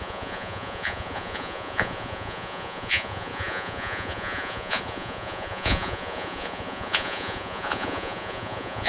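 A small steel screwdriver clicking and scraping irregularly as it picks at the inside of a hole in a 3D-printed plastic part, trying to break loose plastic printed in the bore. The clicks are scattered and uneven, with the sharpest one about five and a half seconds in.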